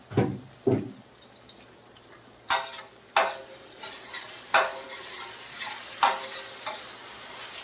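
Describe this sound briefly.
Chopped tomatoes, garlic and green chillies frying in oil on a large stainless steel tawa, with a steady sizzle. A metal slotted spatula stirs the mix and scrapes and knocks against the pan.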